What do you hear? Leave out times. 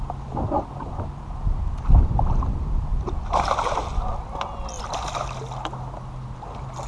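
A hooked fish splashing at the surface beside a kayak as it is played in and landed with a net, in several short bursts of splashing and water sloshing.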